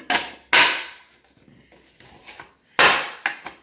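Hard plastic Playmobil castle tower pieces clacking as they are fitted together: two sharp clacks in the first second, a few faint knocks, then another loud clack about three seconds in.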